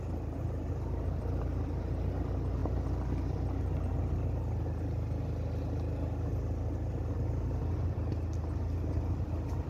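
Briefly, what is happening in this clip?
Motorcycle engine running while riding slowly over a rough, potholed dirt road, with steady low rumble from the engine, road and wind.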